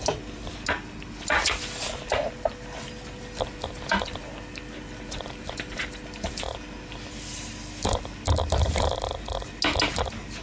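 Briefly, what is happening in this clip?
Scattered knocks, clicks and rustles of kitchen items being handled, over a faint steady hum.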